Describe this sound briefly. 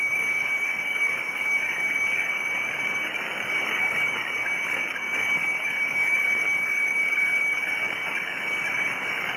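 Shortwave radiofax (meteofax) transmission from Thailand's HSW64 station in Bangkok on 7395 kHz, heard through a receiver: a steady high tone over loud static hiss.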